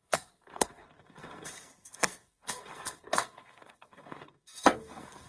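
Rummaging through stored food: a run of about eight sharp knocks and clicks as hard items are handled and set down, with rustling between them. The loudest knock comes about four and a half seconds in.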